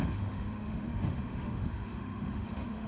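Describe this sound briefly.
Mack side-loader recycling truck's diesel engine running with a steady hydraulic hum as the automated arm grabs, lifts and tips recycling carts.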